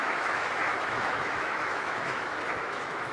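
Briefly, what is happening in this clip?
A large audience applauding.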